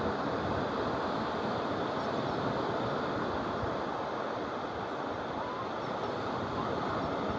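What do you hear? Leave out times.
Steady wash of small waves breaking and running up a sandy beach.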